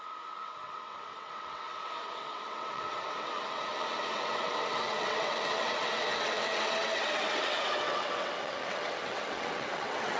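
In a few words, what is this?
freight train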